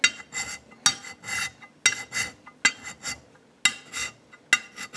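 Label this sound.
hand scraper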